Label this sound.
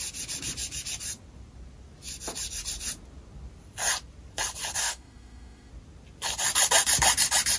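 rubbing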